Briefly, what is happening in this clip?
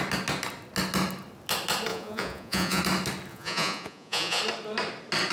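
A knife blade striking a clay kebab pot over a flaming tray to crack it open.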